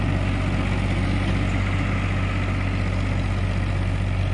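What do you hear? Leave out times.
Powertrac Euro 55 tractor's diesel engine running steadily under load, driving a rotavator that churns the soil.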